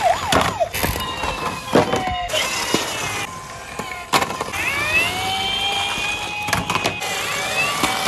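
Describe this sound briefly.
Toy police car sirens.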